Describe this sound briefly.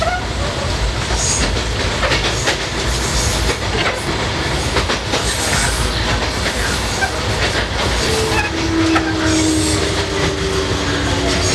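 On-board running sound of a Sotetsu 5000-series leading motor car at speed: a steady rumble from the right-angle cardan drive bogies and the Toyo Denki VVVF inverter, with clickety-clack over the rail joints.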